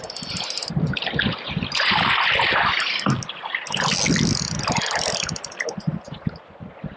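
Spinning reel clicking fast as a hooked fish is played and wound in from a kayak, with water slapping and lapping against the plastic hull in bursts. One sharp knock about halfway through.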